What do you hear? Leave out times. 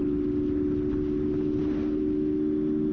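Honda 160 single-cylinder motorcycle engine, its air filter removed, running at a steady cruising speed at an even, unchanging pitch. Heard from the rider's seat, with wind rushing across the microphone.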